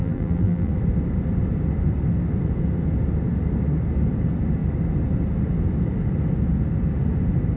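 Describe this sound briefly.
Steady cabin noise of an airliner climbing after takeoff: engine and airflow noise, mostly a low rumble, with a faint steady whine above it.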